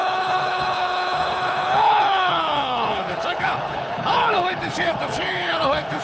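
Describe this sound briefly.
Football TV commentator's drawn-out goal cry.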